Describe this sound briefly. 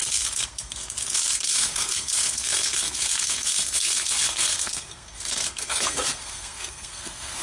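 Plastic mailer bag and paper packing crinkling and rustling as they are handled and pulled from around a stuffed teddy bear.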